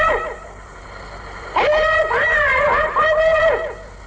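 A man's voice chanting a Sindhi naat, a devotional poem, unaccompanied, in long held, wavering notes. One phrase ends about half a second in, and after a short pause a new phrase begins just under two seconds in.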